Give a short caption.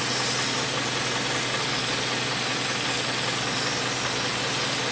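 Aerosol cleaner hissing as it is sprayed onto the automatic transmission pan to wash off fluid drips, with the car's engine idling underneath.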